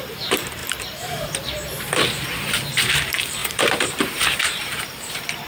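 A few faint, scattered clicks and knocks of a large plastic bottle being handled and set upright on soil.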